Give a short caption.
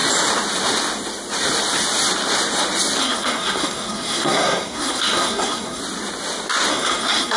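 Metal frame rods of a lawn sweeper's hopper clinking, rattling and scraping as they are worked through the sleeves of its fabric bag.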